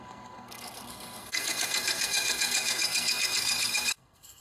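Bridgeport milling machine's end mill cutting a slot in a thin metal case. The spindle runs steadily at first; about one and a half seconds in, the cutter bites into the metal with a loud, fast rhythmic chatter of about eight pulses a second, which stops abruptly near the end.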